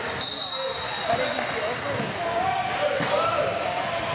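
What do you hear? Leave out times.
Basketball game sounds in a gymnasium: a ball being dribbled on the hardwood court under a running mix of players' and onlookers' voices, echoing in the large hall. A few short high-pitched squeaks cut through now and then.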